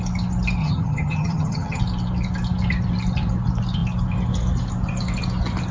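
Aquarium filter water dripping and bubbling at the surface, a faint quick irregular patter, over a steady low hum.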